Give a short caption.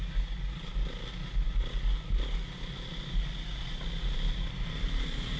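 Enduro motorcycle engine running under load while riding a dirt trail, picked up by an onboard camera, with heavy low rumbling buffeting on the microphone. A few sharp knocks cut through.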